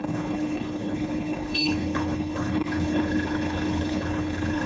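Intel 486 DX2-66 desktop PC running with a steady fan hum. A single short PC-speaker POST beep sounds about two seconds in, and a deeper hum joins just after it.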